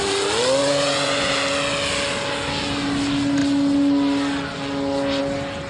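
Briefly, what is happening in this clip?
Radio-controlled electric model aeroplane flying.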